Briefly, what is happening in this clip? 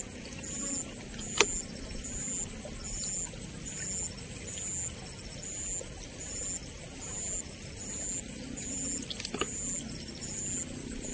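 Insects calling in a steady, high-pitched chorus with a regular pulsing beat, and a few faint clicks now and then.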